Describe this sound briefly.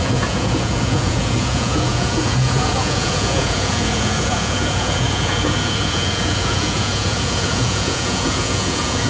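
Steam traction engine standing in steam, with a steady hiss.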